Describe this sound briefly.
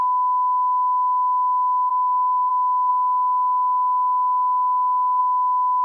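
Continuous 1 kHz sine-wave test tone: a single pure, steady pitch at constant level. It is the line-up tone broadcast with a television colour-bar test card as an audio reference.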